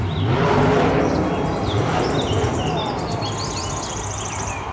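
Monster truck engine running loud and swelling about a second in as the truck drives, under arena crowd noise; the sound cuts off abruptly near the end.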